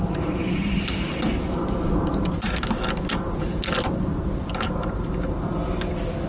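Hard plastic of a Playmobil toy motorcycle clicking and cracking as a heated knife is pressed through it and the toy shifts on the table: a few sharp clicks, the loudest nearly two and a half seconds in, over a low steady hum.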